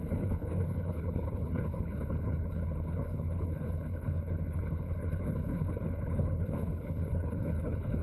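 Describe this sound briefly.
Motorcycle engine running steadily at cruising speed, mixed with wind noise on the microphone.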